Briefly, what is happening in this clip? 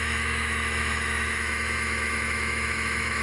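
Paramotor engine and propeller running steadily in flight.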